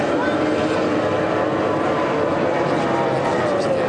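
F2 racing powerboat outboard engine running flat out, a loud steady whine whose pitch dips slightly near the end.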